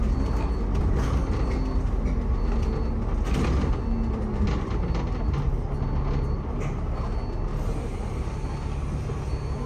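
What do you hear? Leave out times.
Inside a moving Hong Kong double-decker: a steady engine drone and rumble from the ride, with a couple of louder knocks.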